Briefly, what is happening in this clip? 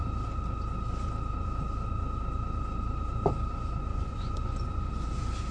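Mercedes-Benz O407 city bus with a ZF Ecomat automatic gearbox running steadily on the road, heard from inside.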